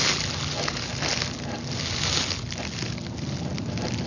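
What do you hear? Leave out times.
Plastic masking sheet crinkling in the hand while a razor blade slices along the edge of thin foam, trimming a bevel.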